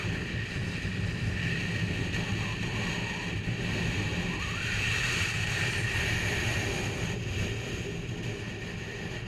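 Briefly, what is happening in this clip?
Motorcycle running steadily at road speed, its engine drone mixed with wind noise on the bike-mounted camera.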